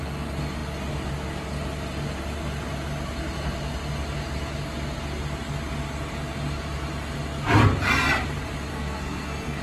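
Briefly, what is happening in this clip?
Okuma MF-46VA vertical machining center powered up and standing idle: a steady low machine hum with several held low tones.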